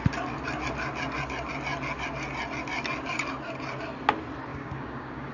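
Metal wire whisk stirring continuously in a saucepan of thickening zgougou cream, steady scraping against the pot with a few sharper clicks.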